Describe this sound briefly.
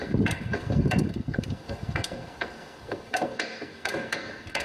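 Ratchet wrench clicking in irregular runs as the manual gearbox's filler plug is screwed in and tightened.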